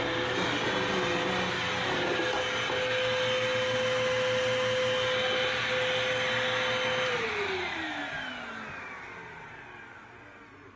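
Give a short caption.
Bissell CleanView II bagless upright vacuum cleaner running steadily, with a wavering lower tone as it is pushed over rug and tile floor.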